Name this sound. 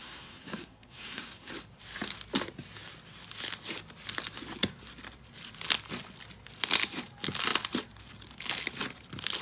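slime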